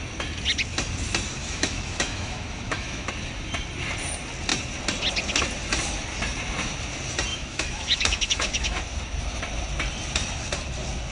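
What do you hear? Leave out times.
Freight cars of a long train rolling past at a steady speed: a continuous low rumble of wheels on rail with a constant stream of clicks from wheels crossing rail joints.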